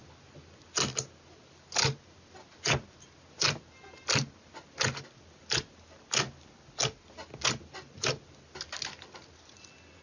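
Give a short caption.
Glossy slime being pressed and poked by hand, giving sharp wet clicks and pops as trapped air bursts.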